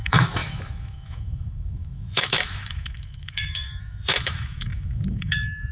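Ruger 10/22 .22 LR rifle with an 18-inch Green Mountain bull barrel firing a few sharp shots, two of them in quick pairs. Steel targets ring with high metallic pings after hits.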